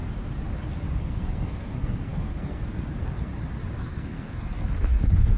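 Steady, high-pitched buzz of an insect chorus, with a low rumble underneath that grows louder about five seconds in.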